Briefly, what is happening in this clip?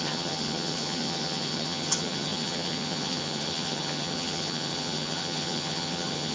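Steady rushing noise of a pot of soup cooking on a gas stove burner, with a few short clicks.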